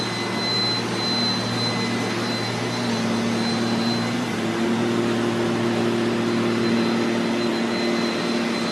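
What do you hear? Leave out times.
Several robot vacuums, Roombas and Neatos among them, running at once on carpet: a steady combined whir of suction motors and brushes with a constant high whine.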